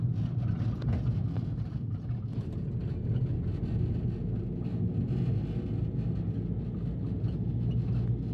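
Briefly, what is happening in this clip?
Engine and road noise of a vehicle heard from on board while it drives along at a steady speed.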